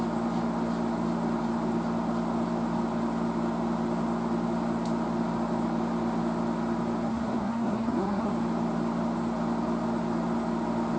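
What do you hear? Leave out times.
A steady low machine hum that does not change, with a few faint light ticks here and there.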